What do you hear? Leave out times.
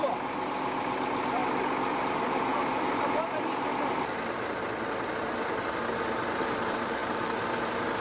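A steady motor hum, unchanging in pitch, over a constant background hiss.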